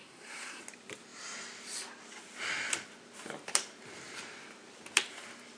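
Sleeved trading cards being handled on a playmat: several sharp taps and clicks as cards are set down and picked up, with soft sliding rustles between them.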